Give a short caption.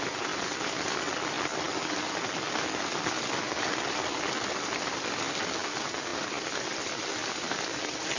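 Heavy rain falling steadily on a paved street, an even wash of drops.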